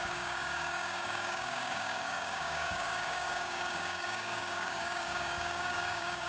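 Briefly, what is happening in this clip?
Porter-Cable PCC620 20-volt cordless hammer drill with a 3/8-inch bit, running steadily as it bores into a concrete beam: a constant motor whine over the grinding of the bit in the concrete.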